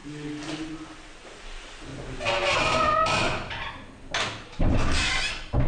Inside Castelo de Vide Sinagog museum, creeking doors of a sculpture. Recorded with a AT4025 into a SD mixpre6.